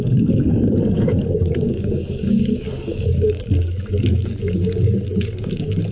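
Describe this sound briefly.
A scuba diver's regulator heard underwater.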